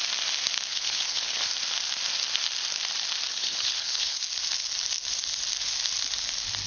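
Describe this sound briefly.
Venison tenderloin steaks sizzling in a hot pan: a dense, loud hiss full of small crackles.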